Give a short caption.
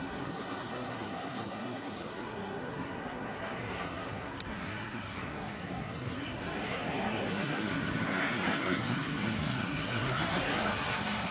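Boeing 737-800 jet airliner on final approach with its landing gear down.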